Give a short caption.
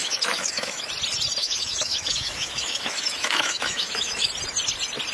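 A large flock of European goldfinches chirping and twittering all at once in a dense, continuous chorus.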